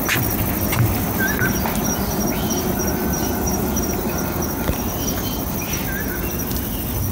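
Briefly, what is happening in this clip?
Insects trilling steadily in the forest.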